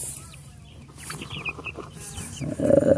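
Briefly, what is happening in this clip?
Young chickens peeping and chirping softly.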